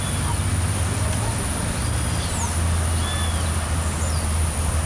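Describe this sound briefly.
Outdoor ambience: a low steady hum under a steady high-pitched insect drone.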